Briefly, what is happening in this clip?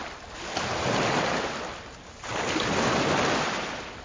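Surf washing in.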